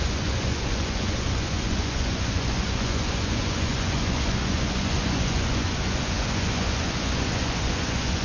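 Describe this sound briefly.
Chagrin Falls in flood after heavy rainfall.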